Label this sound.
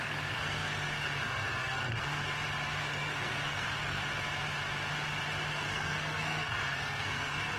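race car engine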